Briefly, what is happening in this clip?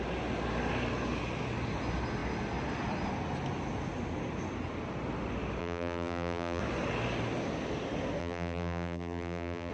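Busy city street traffic at a crossing: a steady wash of road noise and engine hum from buses and cars driving past close by, swelling a few times as large vehicles go by.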